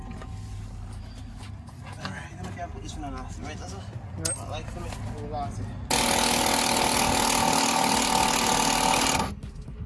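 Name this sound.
impact wrench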